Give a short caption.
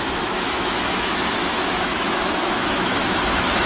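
Motorboat's Volvo Penta D3 190 diesel running at planing speed, a low hum under a steady rushing noise of its wake.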